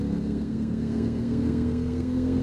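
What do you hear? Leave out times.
Motorcycle engine heard from a camera mounted on the bike while riding at a steady cruise.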